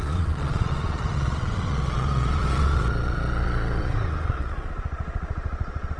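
2020 Honda CB300R's single-cylinder engine running under light throttle, then dropping to a steady, evenly pulsing idle about four seconds in.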